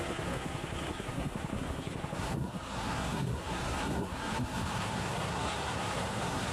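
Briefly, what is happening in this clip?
Outdoor street ambience with a steady rumble of traffic and engines.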